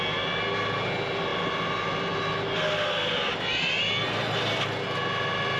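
Lane Shark hydraulic brush cutter head spinning with a steady high whine over the tractor's diesel engine. About two and a half and three and a half seconds in it bites into brush and small wood, adding bursts of shredding noise.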